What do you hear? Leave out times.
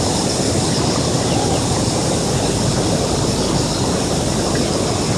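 Steady rushing ambient noise with no distinct events.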